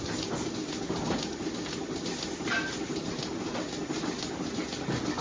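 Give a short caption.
Milking parlour machinery running.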